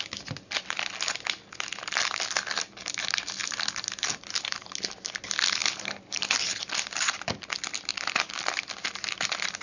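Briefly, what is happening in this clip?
Plastic packaging around trading cards crinkling and rustling in irregular crackles as the cards are handled and unwrapped.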